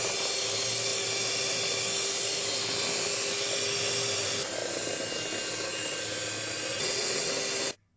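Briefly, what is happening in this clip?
Electric hand mixer running steadily, its twin beaters whipping a yellow egg batter in a bowl.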